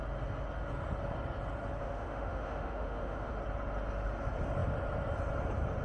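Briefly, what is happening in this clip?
Train running through a station: a steady low rumble with a constant hum over it.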